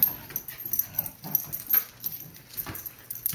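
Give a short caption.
Puppies play-fighting: irregular bursts of growls, whimpers and yips with scuffling and claws on the floor, over a steady low hum.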